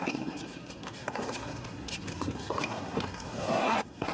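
Tennis rally on a hard court: sharp pops of racket strikes and ball bounces with short high squeaks of players' shoes on the court surface. About three and a half seconds in, a brief swell of crowd noise cuts off suddenly.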